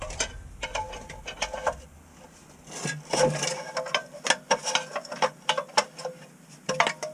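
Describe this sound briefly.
Hand ratchet clicking in runs of quick strokes on a long extension, backing out a bolt holding the Subaru's manual transmission to the engine.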